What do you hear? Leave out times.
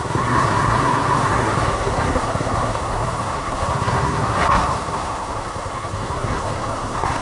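TVS Apache RTR 200's single-cylinder engine running steadily as the bike rides a rough dirt track. Sharp knocks and rattles come now and then as the bike jolts over ruts and stones.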